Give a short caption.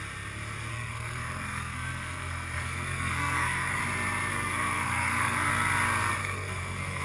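Can-Am ATV engine running under throttle while wading through a muddy pond, its note revving up and down, with muddy water churning and splashing around the machine.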